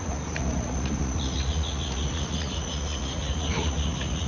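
Insects calling: a steady high-pitched buzz, joined about one and a half seconds in by a fast pulsing trill that stops near the end, over a low rumble.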